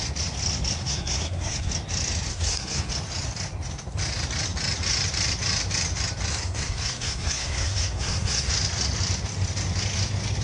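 Outdoor forest ambience: a steady, high-pitched buzzing hiss with a fast flutter, over a low rumble.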